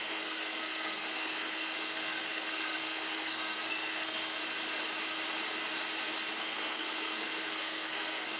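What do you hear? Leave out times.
Kingston gear-head lathe running steadily at 315 RPM while the tool takes a 50-thousandths cut on a flat-belt pulley, a constant machine whine with several steady tones over the cutting noise.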